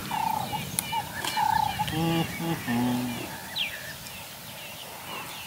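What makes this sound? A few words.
meerkat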